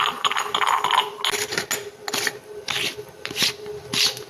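Brass sev/chakli press being closed: metal clicks and scraping as the lid goes onto the cylinder, then a run of short rubbing strokes about every half second as the brass threads are screwed tight.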